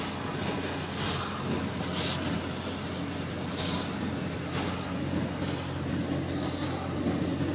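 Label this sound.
air compressor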